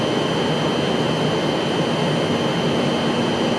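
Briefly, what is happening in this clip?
Steady mechanical hum of a passenger train standing at the platform, its ventilation and air-conditioning running.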